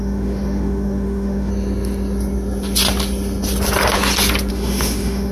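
A hardcover picture book's page being turned: a short paper rustle about three seconds in, then a longer swish around four seconds, over a steady low hum.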